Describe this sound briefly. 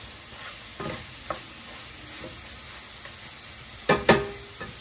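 Clams sizzling in a stainless steel pan while a wooden spatula stirs and scrapes them, knocking against the pan now and then.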